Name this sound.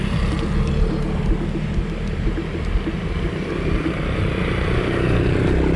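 motorcycle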